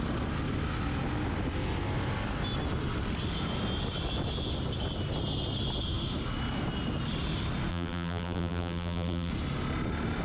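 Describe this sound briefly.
Motorcycle riding through heavy city traffic: a steady rumble of engine and road noise.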